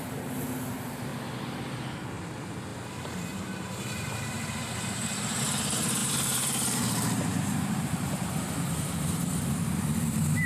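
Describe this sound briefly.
A string of cars driving past on a road, their engines pulling away one after another with rising and falling engine notes.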